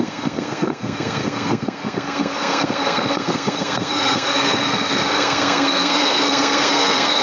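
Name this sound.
freight train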